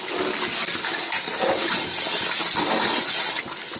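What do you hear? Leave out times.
Metal spoon and slotted turner scraping and knocking irregularly against the sides of an aluminium pot as a thick tomato stew is stirred, with the stew bubbling underneath.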